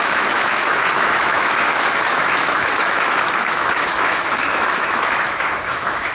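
Audience applauding: dense hand clapping that dies away near the end.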